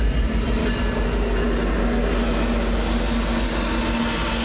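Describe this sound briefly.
Norfolk Southern diesel locomotives passing close at the head of an intermodal container train.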